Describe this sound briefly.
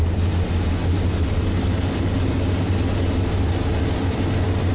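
Amphibious Sherp ATV's diesel engine running steadily under load as the vehicle swims across a river.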